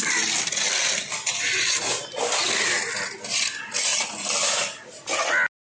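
A crow calling twice, two short harsh caws about half a second apart, followed by faint scraping and rubbing noises.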